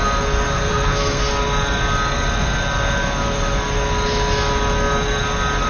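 A faint steady hum made of several held tones, with soft short high chirps about every three seconds.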